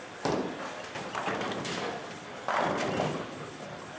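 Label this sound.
bowling pins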